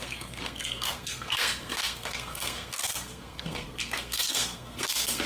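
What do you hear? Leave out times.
Close-up crunching of the thick, crisp skin of a whole roasted native lechon being bitten and chewed: a run of irregular sharp crackles.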